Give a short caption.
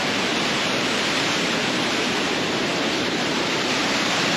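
River in flood: fast, turbulent brown floodwater rushing and churning along a bridge, a loud, steady rush of water.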